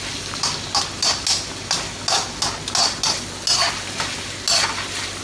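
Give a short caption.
Shrimp sizzling softly in butter in a wok while metal tongs click and scrape against the pan as they turn them.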